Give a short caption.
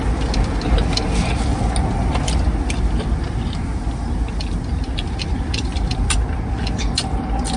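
Someone eating: scattered small clicks and rustles of chewing and handling food over a steady low hum.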